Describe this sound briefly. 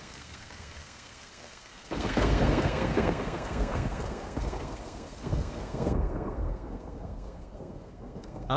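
Heavy rain falling steadily, with thunder.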